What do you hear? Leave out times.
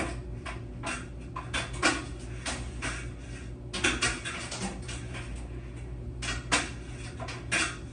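A laundry machine running.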